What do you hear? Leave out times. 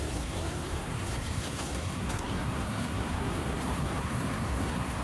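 Steady hissing outdoor background noise with a few faint ticks.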